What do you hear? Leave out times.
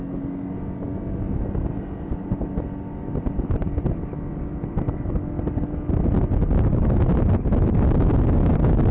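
Outboard motor of a Bennington 2575 RCW tritoon pontoon boat under hard throttle.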